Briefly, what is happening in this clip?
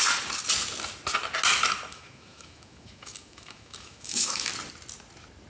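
A hard plastic toy case being handled.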